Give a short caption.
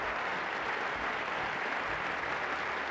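Crowd applauding.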